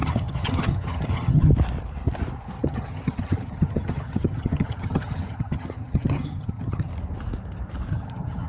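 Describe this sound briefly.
Horse's hooves striking the ground in a running series of clip-clops.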